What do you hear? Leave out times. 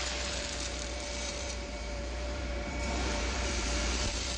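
Arc welding on steel: the arc hisses and crackles in long stretches.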